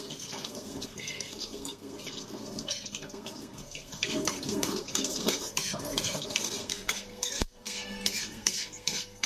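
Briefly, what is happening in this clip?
A spoon scraping and clinking against a stainless steel bowl as flattened rice (poha) is stirred with turmeric.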